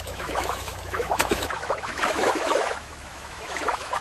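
Water splashing and sloshing.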